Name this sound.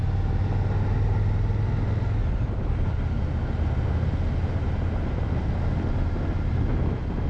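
motorcycle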